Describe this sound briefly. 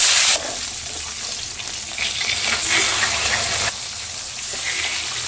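Marinated rui fish pieces frying in hot oil in a kadai.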